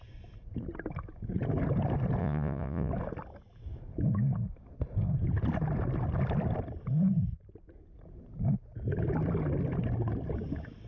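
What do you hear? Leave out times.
Diver's underwater breathing regulator.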